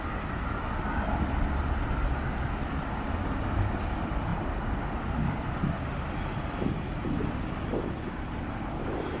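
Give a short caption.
Street traffic: cars driving along a two-lane road.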